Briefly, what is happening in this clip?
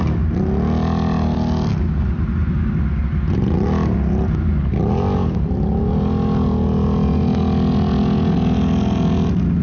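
Can-Am Renegade ATV's V-twin engine revving up and down as it ploughs through deep muddy water, with splashing now and then.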